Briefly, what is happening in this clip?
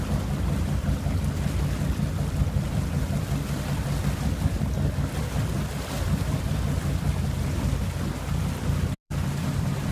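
Boat engine running steadily under way, with water rushing from the wake and wind buffeting the microphone.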